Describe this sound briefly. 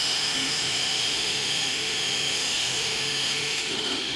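Electric angle grinder running under load, its abrasive disc grinding old weld and braze off a cast-iron casting, with a steady motor whine. The sound eases briefly a couple of times as the disc is lifted.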